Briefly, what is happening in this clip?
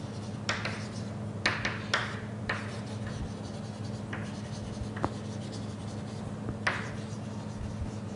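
Chalk writing on a blackboard.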